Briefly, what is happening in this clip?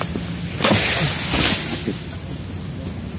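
A long-handled harvesting pole chopping into oil palm frond stalks: about seven sharp hits at uneven intervals, some trailing off in a brief crackle.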